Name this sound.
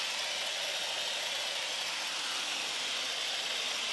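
air blower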